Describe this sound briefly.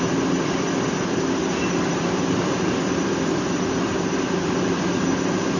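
Hwacheon Hi-TECH 200A CNC lathe hard-turning hardened bearing steel (HRC58).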